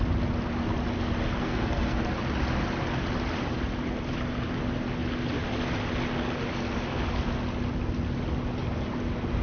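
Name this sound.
ocean waves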